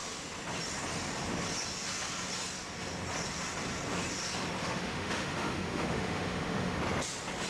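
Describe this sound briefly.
Inside the cab of an EMD FL9 diesel locomotive under way: the EMD 567 prime mover runs steadily under wheel and rail noise as the train crosses a steel truss bridge.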